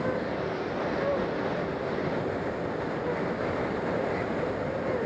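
Steady rush of air over a glider's canopy, heard inside the cockpit while the glider is towed behind a tow plane, with the tow plane's engine running ahead under it.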